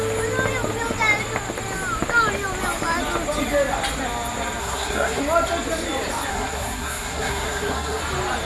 Shihfen Train Station, New Taipei City - On the platform
New Taipei City, Taiwan